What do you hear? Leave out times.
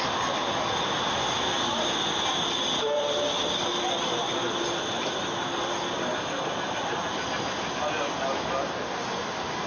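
Manchester Metrolink Bombardier M5000 trams running past close by on street track, a coupled pair rolling slowly alongside. A steady rumble with high-pitched whining tones over it.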